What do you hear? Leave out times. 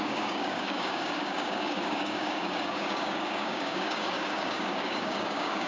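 Half-barrel carts on small wheels being pulled along a tarmac road, their wheels making a loud, steady rolling rattle.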